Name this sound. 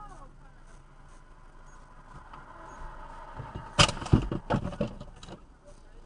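car interior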